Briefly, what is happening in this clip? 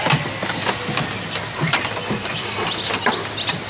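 Backyard ambience with small birds chirping on and off, over scattered light rustles and clicks.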